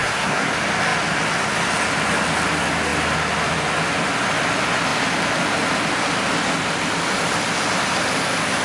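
HO scale model trains running on the layout's track: a steady, unbroken running noise of wheels and motors.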